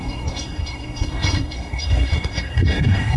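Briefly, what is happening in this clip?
Long Island Rail Road electric commuter train pulling away down the line: a steady high whine over rail rumble.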